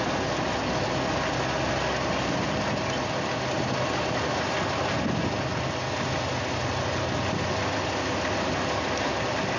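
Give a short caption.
An engine idling steadily.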